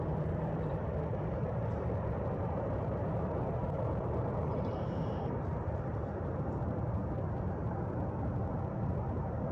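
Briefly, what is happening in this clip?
Boeing 787-8 airliner taxiing, its Rolls-Royce Trent 1000 turbofans at taxi idle making a steady, even rush of noise.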